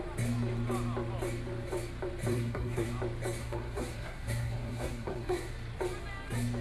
Buddhist Temple, Luzhou - Traditional temple Festival
The crowd, Standing in the square in front of the temple, Traditional temple Festival, Binaural recordings, Sony PCM D50 + Soundman OKM II
New Taipei City, Taiwan